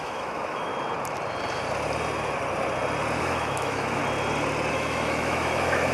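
Wind and road rush on a helmet microphone while riding an old BMW motorcycle. A steady low engine note comes in about one and a half seconds in. A faint high beep repeats about every two-thirds of a second throughout.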